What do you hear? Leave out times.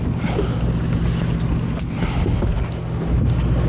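A boat's engine running steadily with a low, even hum, under wind and water hiss, with a few sharp clicks over it.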